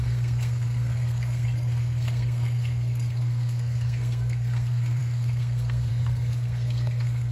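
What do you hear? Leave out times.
Heavy rain pouring down, with many scattered drips and splashes, over a steady low rumble.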